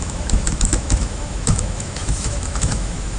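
Computer keyboard typing: a run of irregularly spaced key clicks.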